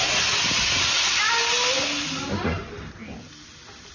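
Back bacon searing in a hot cast iron skillet, a steady sizzle that stops abruptly about two and a half seconds in.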